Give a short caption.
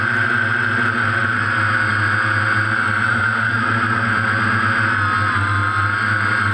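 DJI Phantom quadcopter's motors and propellers whirring steadily, heard close from on board the drone as it flies.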